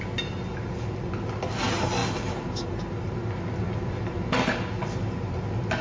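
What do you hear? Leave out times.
Scattered clicks and knocks of a plastic hand-crank spiralizer and a metal bowl being handled while a fresh carrot is fitted onto the spiralizer, over a steady background hum.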